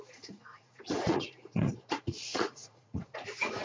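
Wrapping crinkling and rustling in irregular bursts as an item is unwrapped by hand.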